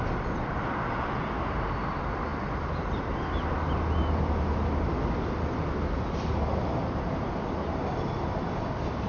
R. Jaqueira - Cidade das Flores, Osasco - SP, 02675-031, Brasil - manhã na varanda campo aberto
captação estéreo com microfones internos
26 April, 07:35